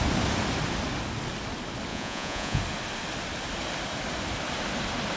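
Sea waves washing against the rocks of a breakwater, mixed with wind buffeting the microphone; a short thump about two and a half seconds in.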